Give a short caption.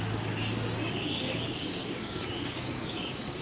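Small birds chirping and calling over a steady outdoor background hiss.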